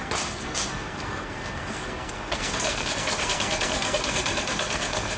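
Wire whisk beating a mayonnaise coleslaw dressing in a stainless steel bowl, a fast, even scraping rhythm that starts about halfway through. Before it, two short clinks about half a second in, over a steady kitchen hum.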